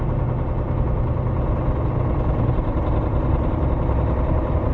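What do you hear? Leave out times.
Semi truck's diesel engine and road noise heard from inside the cab while driving, a steady low drone.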